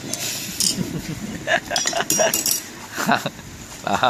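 Several light metallic clicks and clinks, bunched in the middle: pliers and metal hog-ring clips working against a car seat's steel spring frame as a leather seat cover is fastened on.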